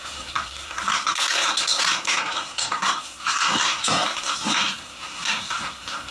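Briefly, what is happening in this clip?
A dog nosing through a plastic treat puzzle.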